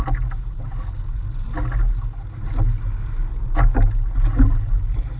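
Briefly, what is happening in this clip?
Small wooden boat in choppy sea: a steady low rumble with irregular knocks and splashes of waves against the hull.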